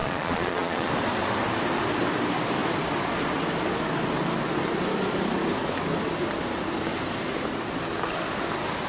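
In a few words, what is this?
traffic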